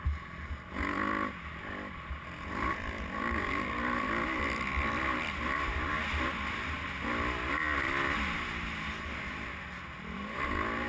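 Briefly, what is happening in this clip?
Dirt bike engine revving up and down through the gears as it is ridden hard on a dirt track.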